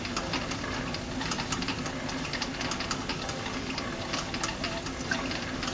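A lathe turned by hand with a spring-loaded knurling tool just touching the steel work. It gives a steady, faint mechanical rattle with many light, irregular ticks.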